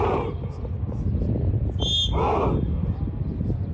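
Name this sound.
whistle and group shout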